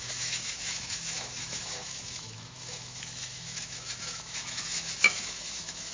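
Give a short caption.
Hands squishing and rubbing an oily mustard-and-vinegar marinade into pieces of fish in a bowl, a soft wet crackling rustle.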